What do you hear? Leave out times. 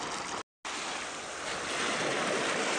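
Small waves on a calm sea breaking and washing up the shore close by.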